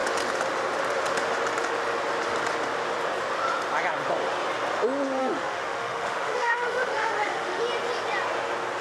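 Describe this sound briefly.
O scale model passenger train running past close by, a steady rumble of metal wheels on the rails and the locomotive's motor hum that holds evenly throughout.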